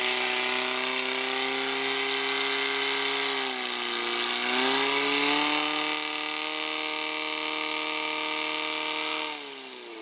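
A portable fire-fighting pump's engine running hard at high revs, driving water through the hoses. The revs sag briefly about three and a half seconds in and pick up again, then fall away about nine seconds in.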